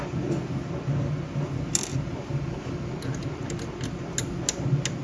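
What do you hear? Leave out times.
Light metallic clicks and a short scrape from a small hex key working the screws that hold a 3D printer's extruder to its toolhead.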